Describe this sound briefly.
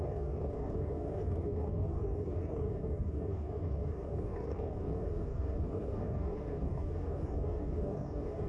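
Steady, loud wind rumble and rolling noise on a GoPro action camera's microphone while riding along a bike path, with a faint steady hum above it.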